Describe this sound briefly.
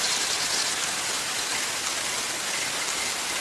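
A steady, even hiss with no separate sounds standing out of it.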